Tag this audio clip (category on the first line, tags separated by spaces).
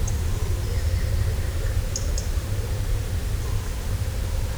Soundscapes > Nature
raspberry-pi field-recording soundscape phenological-recording artistic-intervention weather-data Dendrophone modified-soundscape sound-installation natural-soundscape nature data-to-sound alice-holt-forest